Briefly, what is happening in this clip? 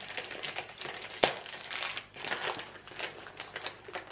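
Wrapping paper crinkling and tearing as a present is unwrapped by hand.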